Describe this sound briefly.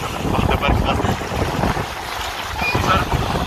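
Small waves washing onto a sandy shore, with wind rumbling on the microphone.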